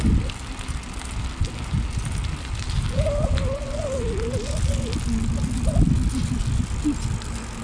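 Bicycle riding along, picked up by a phone mounted on the handlebars: a steady low rumble of wind and road with the bike rattling over the surface. About halfway through comes a brief wavering hum.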